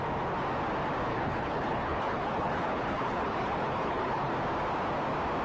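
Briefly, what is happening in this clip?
Twin motors and propellers of a radio-controlled model Canadair CL-415 in flight, heard from a camera mounted on the model. They make a loud, steady rushing noise of propeller wash and wind.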